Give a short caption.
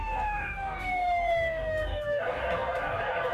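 Police car siren: a wail that rises quickly.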